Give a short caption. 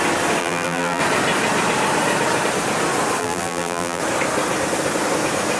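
Hot oil sizzling steadily in a large karahi as thin sheets of dough deep-fry.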